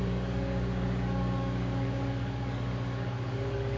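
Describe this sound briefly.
New Holland LS160 skid steer's diesel engine running steadily at a constant speed as the loader works.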